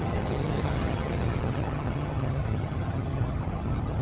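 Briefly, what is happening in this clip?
Road traffic on a busy city street: cars and buses passing close by.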